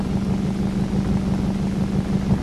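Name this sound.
boat engine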